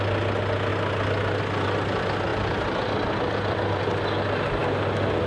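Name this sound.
tractor engine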